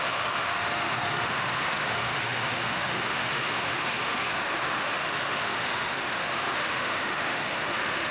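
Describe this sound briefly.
Amtrak California bilevel passenger train pulling out and accelerating past, its whine rising steadily in pitch.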